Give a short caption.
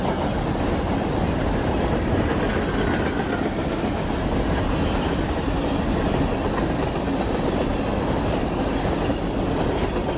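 Covered hopper cars of a Union Pacific grain train rolling steadily past, with loud, continuous wheel-on-rail noise.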